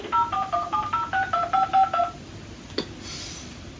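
Uniden XDECT cordless phone handset sounding DTMF touch-tones as a number is keyed in: about ten short two-note beeps in quick succession, then a single click about three seconds in.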